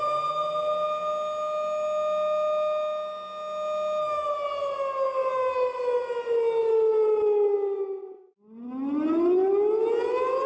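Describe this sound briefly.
A siren wailing.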